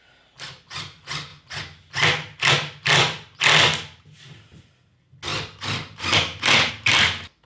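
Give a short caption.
Cordless drill-driver driving screws through a plywood panel into its timber frame.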